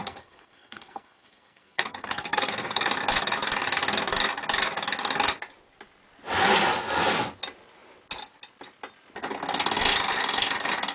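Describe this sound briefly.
Sectioned lawn mower constant-mesh gearbox being turned by a hand crank.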